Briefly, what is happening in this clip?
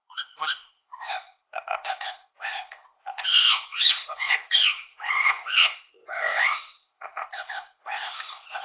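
Rose-ringed parakeet (Indian ringneck) calling.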